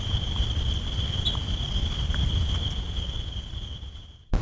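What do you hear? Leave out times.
An insect's steady high-pitched trill, one unbroken tone.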